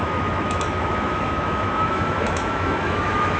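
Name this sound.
computer mouse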